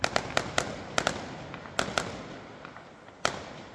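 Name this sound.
fireworks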